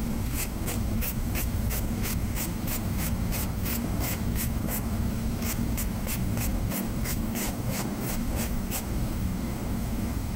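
A nail file scraping back and forth across the free edge of a natural fingernail to shape it, at about three strokes a second. The strokes pause briefly about five seconds in and stop about nine seconds in.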